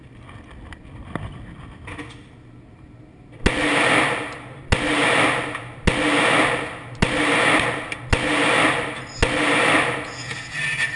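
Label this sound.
handgun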